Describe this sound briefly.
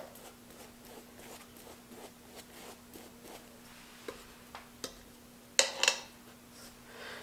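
Paintbrush brushing wood sealer onto a fabric hat: a run of soft, quick strokes.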